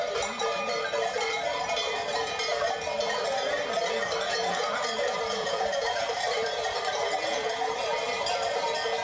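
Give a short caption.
Many cowbells clanging together in a dense, unbroken jangle, swinging on the necks of a herd of brown cattle as they walk past.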